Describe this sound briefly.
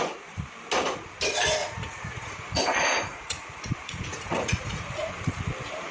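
Forks and a spoon clicking and scraping against plates in a few sharp strikes.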